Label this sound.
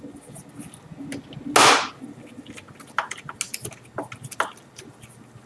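plastic case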